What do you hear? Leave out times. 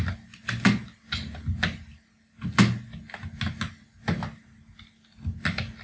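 Typing on a computer keyboard.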